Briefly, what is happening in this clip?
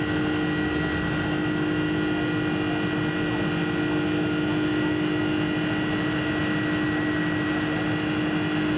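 Cabin noise of a Boeing 747-400 climbing after takeoff, heard from a window seat beside the wing: the steady drone of its General Electric CF6-80C2 turbofans, with several steady whining tones over a rush of airflow.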